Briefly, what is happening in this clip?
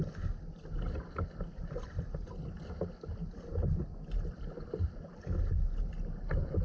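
Sea kayak being paddled: water splashing and dripping from the paddle with each stroke and lapping against the hull, over an uneven low rumble.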